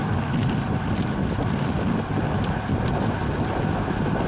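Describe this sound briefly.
Steady wind rushing over a bike-mounted action camera's microphone at about 26 mph on a road bike, mixed with tyre and road noise.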